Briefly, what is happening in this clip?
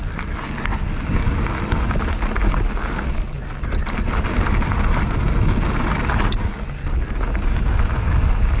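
Wind buffeting a GoPro's microphone, together with the tyre and frame noise of a Bird Aeris 145 full-suspension mountain bike riding fast down a bike-park trail. The noise is loud and continuous.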